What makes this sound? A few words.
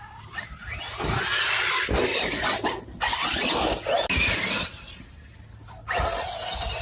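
RC truck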